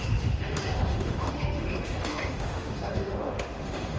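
Badminton hall ambience: a few sharp racket-on-shuttlecock hits about a second apart from play on nearby courts, short high squeaks of court shoes, and a murmur of voices over a low, reverberant hall rumble.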